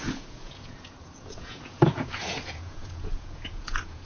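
Light rustling and small clicks as a fabric sunshade and its plastic clip are worked into the roof trim, inside a car cabin. A sharper click comes about two seconds in and another near the end.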